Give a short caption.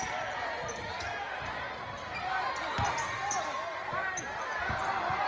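Basketball game in a gym: many short sneaker squeaks on the hardwood court and a few ball bounces, over crowd chatter.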